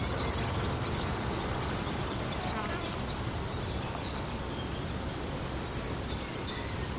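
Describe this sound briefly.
Summer outdoor ambience.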